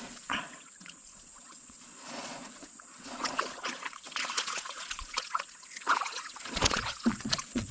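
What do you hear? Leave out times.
Water splashing and sloshing around a small fishing boat.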